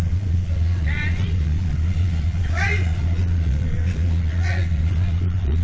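A steady low rumble throughout, with three short high-pitched voice sounds from the riders about a half, two and a half and four and a half seconds in.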